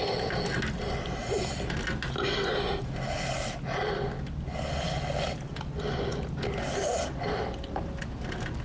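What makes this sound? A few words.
breathing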